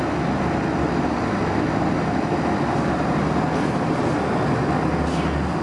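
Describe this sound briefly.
Loud, steady machine drone with a low hum made of several held tones, running without change.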